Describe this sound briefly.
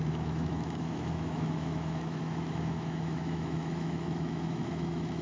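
Diesel tractor engine running steadily under load while pulling a rotary tiller through wet field soil.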